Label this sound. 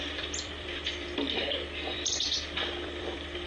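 handling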